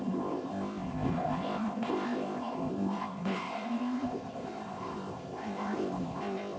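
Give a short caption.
Car engines revving hard, their pitch rising and falling over and over as the cars spin donuts, with tyres squealing and skidding under wheelspin.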